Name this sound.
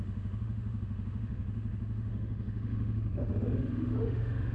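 ATV engine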